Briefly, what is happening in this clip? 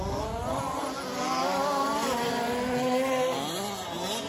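Several 4WD off-road RC race cars running at once, their motors whining in several overlapping pitches that keep rising and falling as the drivers work the throttle through the corners.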